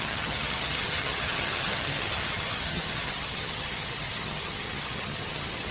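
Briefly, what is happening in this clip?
Steady rushing of strong thunderstorm wind through corn and trees.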